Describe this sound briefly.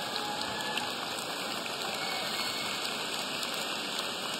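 Large audience applauding steadily.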